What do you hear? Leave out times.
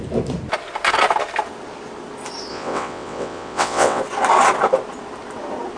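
Cardboard box being handled and opened.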